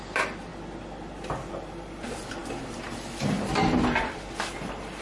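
Kitchen handling sounds as containers are closed and set down on a counter: a sharp click just after the start, a few light knocks, then a louder knock and thud nearly four seconds in.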